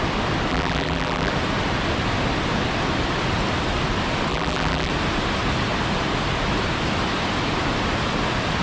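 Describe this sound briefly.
Waterfall pouring onto boulders into a pool: a steady, even rush of falling water that doesn't change.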